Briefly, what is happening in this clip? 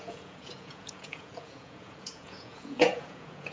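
Hands rubbing lemon juice over a raw whole chicken: scattered soft wet squishes and light clicks.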